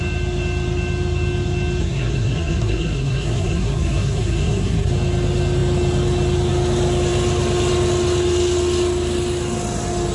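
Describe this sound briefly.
Canadian Pacific diesel freight locomotives approaching and passing close by.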